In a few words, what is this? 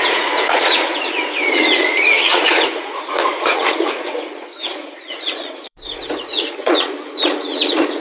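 mortar and pestle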